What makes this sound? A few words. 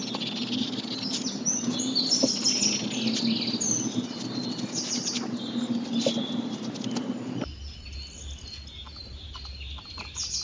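bird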